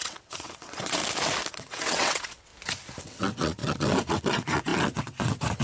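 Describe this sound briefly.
Scraping and crinkling as a fiberglass insulation batt and a cardboard template are handled against a paper-faced insulated wall, with rapid scratchy strokes throughout.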